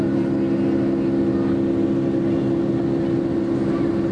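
Steady cabin drone of a Boeing 757 climbing after take-off, heard beside the wing engine: jet engine hum with a few steady low tones over a rushing airflow noise.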